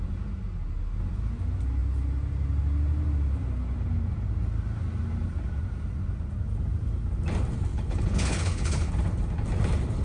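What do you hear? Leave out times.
A double-decker bus under way, heard from the upper deck: a steady low engine and road rumble with the engine note rising and falling.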